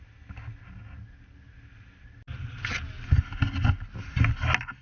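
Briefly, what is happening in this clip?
Wind buffeting a camera microphone during a paraglider flight.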